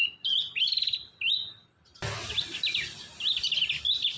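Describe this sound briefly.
Prenjak (prinia) birds chirping.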